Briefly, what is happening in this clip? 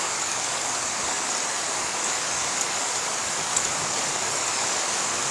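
Steady rain falling on leaves and flooded ground, an even hiss that holds at the same level throughout.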